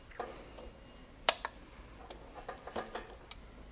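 A few faint, scattered clicks of hand wiring work: a wire stripper on low-voltage control wires and the wires being handled, with one sharper click about one and a half seconds in.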